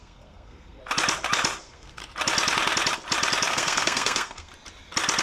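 A toy blaster firing in rapid full-auto bursts: about five bursts of fast, evenly spaced shots, each lasting around a second, with short pauses between them.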